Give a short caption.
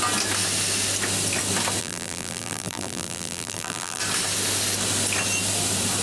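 Semi-automatic hinge assembly machine running, with a steady hum and hiss throughout.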